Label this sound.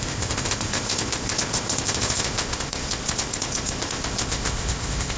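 bat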